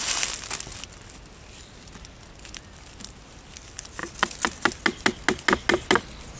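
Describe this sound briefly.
A small knife blade chopping at the rotting strawberry-tree stump wood around the base of a reishi (Ganoderma lucidum) bracket.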